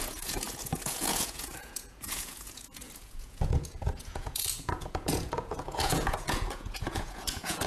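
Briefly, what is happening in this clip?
A cardboard trading-card blaster box being torn open by hand, with tearing cardboard and wrapper and the crinkle of foil card packs as they are pulled out.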